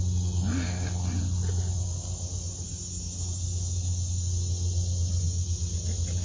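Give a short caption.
Steady high chirring of insects in the summer garden over a steady low electrical hum.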